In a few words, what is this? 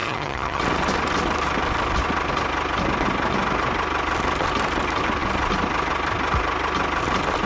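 motor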